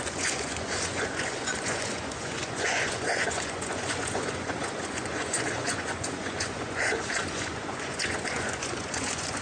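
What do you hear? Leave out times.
Eating a shaobing flatbread sandwich filled with egg, sausage and pork tenderloin: chewing and biting, with irregular crisp clicks and crunches and a few louder bites spread through.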